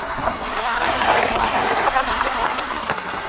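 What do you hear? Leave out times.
Jaguar F-Type Project 7 rolling past on a gravel lane.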